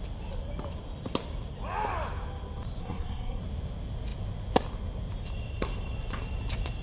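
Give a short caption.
Tennis balls struck by rackets in rallies.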